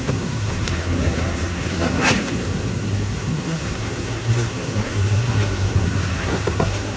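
Cardboard being folded and handled against a cardboard box: a few light knocks and rustles, the clearest about two seconds in, over a steady low hum.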